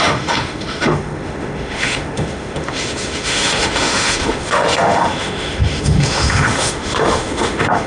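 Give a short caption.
A paper wall calendar being handled on a wooden table.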